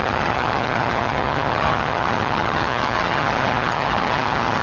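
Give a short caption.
Steady rushing noise of riding a bicycle on a road: wind across the microphone and tyres rolling on tarmac, with a low rumble coming and going underneath.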